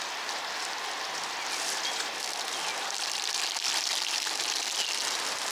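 Rain falling and bike tyres hissing over wet, puddled pavement, with a louder crackling splash of water from about three seconds in to nearly six.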